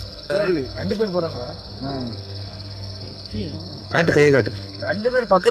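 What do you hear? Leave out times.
Steady high insect trilling, cricket-like, over a low hum.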